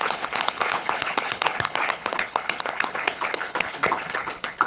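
Applause from an audience and panel, with sharp individual claps standing out over the general clapping, dying away near the end.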